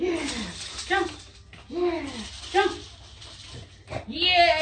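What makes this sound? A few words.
dog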